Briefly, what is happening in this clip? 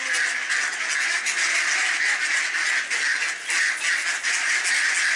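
A large flock of mallards quacking continuously, many calls overlapping in a dense chatter, as the ducks crowd round to be fed.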